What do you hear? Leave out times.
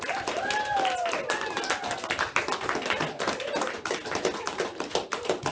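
Children clapping, with voices calling out over the applause.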